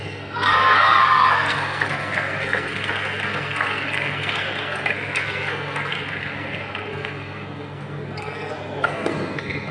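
A loud, short shout about half a second in, then voices and scattered sharp taps and knocks in a busy badminton hall, with a second, falling call near the end.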